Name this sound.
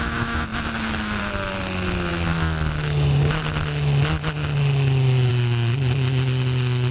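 race car engine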